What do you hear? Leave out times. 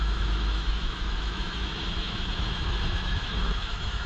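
Go-kart engine running with heavy wind rumble on a helmet chin-mounted action camera's microphone, a loud steady din throughout.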